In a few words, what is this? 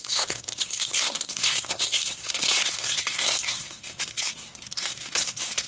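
foil wrapper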